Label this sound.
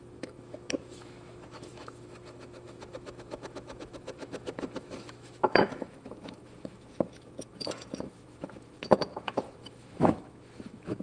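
workshop handling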